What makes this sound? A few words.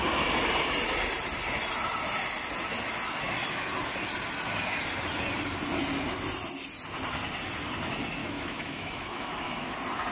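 freight train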